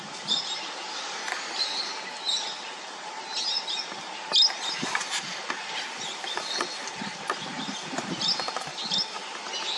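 Wild birds chirping in short runs of high notes, with a quick trill at the start, over a faint steady hum. A few sharp clicks stand out, the loudest about four seconds in.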